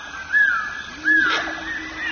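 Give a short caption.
Sambar deer alarm calls.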